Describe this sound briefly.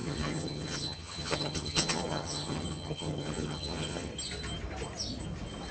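Hand milking of a cow.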